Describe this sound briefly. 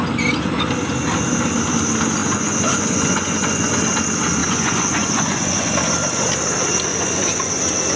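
A Caterpillar 320D long-reach excavator's six-cylinder diesel engine runs steadily under load while it digs, with scattered knocks and clanks from the bucket working mud and stones. A steady high-pitched whine runs alongside.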